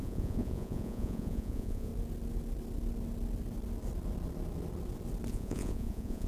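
Loud, steady low rumbling noise with a constant hum running through it from about half a second in, and a few sharp crackles near the end.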